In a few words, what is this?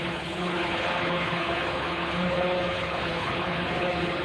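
boat engine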